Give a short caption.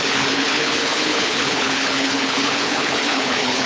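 Alcohol-fuelled Ford pulling tractor engine running at full throttle under heavy load as it drags the weight transfer sled.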